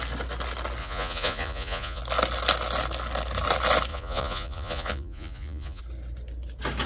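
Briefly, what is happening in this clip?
Plastic craft packaging being handled and torn open by hand: dense crinkling and crackling.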